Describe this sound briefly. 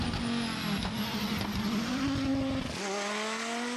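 Audi Sport Quattro S1 E2 rally car's engine at full throttle, rising in pitch through each gear and dropping back at each of many quick upshifts. A thin high whine runs above the engine note.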